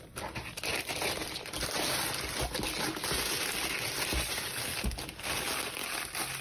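Thin clear plastic bag crinkling as a rolled diamond painting canvas is slid out of it and the bag is pulled away.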